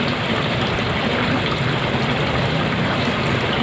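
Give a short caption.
Steady, even hiss of water running or trickling.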